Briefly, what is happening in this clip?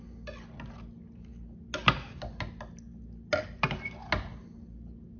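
A spoon stirring chicken, rice and broth in the stoneware crock of a Hamilton Beach slow cooker.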